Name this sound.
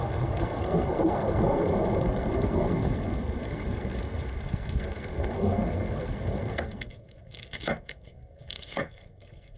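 knife chopping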